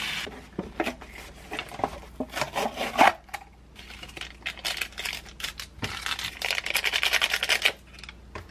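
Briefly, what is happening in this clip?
Sausages and vegetables sizzling as they are stir-fried in a pan.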